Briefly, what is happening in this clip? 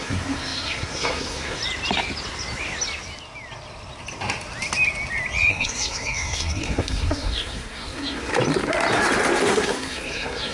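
Small birds chirping on and off throughout, with hands working soil in plastic planting pots.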